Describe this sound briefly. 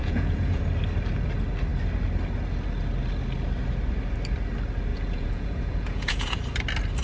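Steady low rumble of road traffic heard inside a closed, parked car.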